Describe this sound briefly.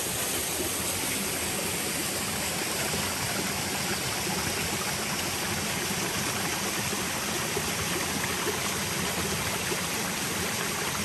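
Steady rush of a small waterfall splashing into a rocky pool and a forest stream running over boulders.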